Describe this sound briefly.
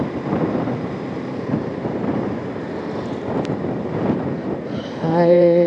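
Motorcycle running at riding speed, with wind rushing over the microphone.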